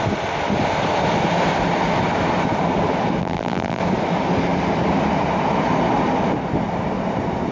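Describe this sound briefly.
A diesel train running past close by.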